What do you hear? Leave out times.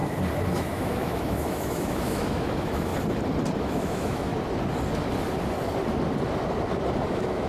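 British Rail Class 317 electric multiple unit heard from inside the carriage: a running rumble with rapid clicks of the wheels over rail joints, growing steadily louder as the train gathers speed.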